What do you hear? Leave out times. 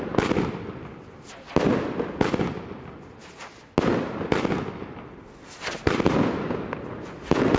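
Evolution Fireworks Golden Sky Twister, a 361 g firework battery with golden whirl effects, firing shot after shot.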